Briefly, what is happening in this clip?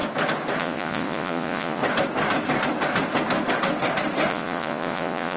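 Crawler excavators working through wood and rubble debris.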